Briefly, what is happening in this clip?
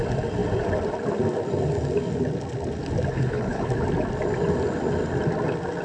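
Underwater ambience picked up by a submerged camera.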